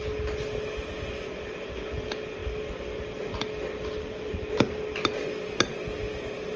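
A steel spoon scraping and clinking against a glass bowl while scooping ice cream, with several sharp clinks in the second half. A steady low hum runs underneath.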